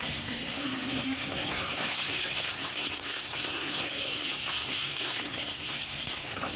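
Grouper (lapu-lapu) slices frying in hot oil in a pan, a steady sizzling hiss with a few faint ticks, a little louder about one and a half seconds in. The fish is being fried first, only half-cooked, before it goes into a broth.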